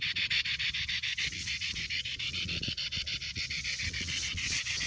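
Spirit box radio sweeping through stations: a steady hiss of static chopped into rapid, even pulses, about eight a second.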